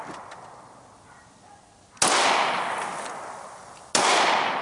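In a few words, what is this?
handgun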